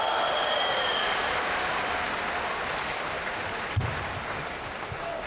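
Arena crowd applauding after a point in a table tennis match, dying away over several seconds. One sharp, low thump about three and a half seconds in.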